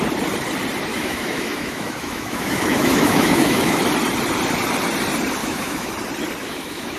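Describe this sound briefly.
Small sea waves breaking and washing up a sandy beach.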